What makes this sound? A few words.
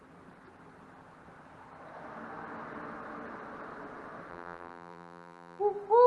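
bird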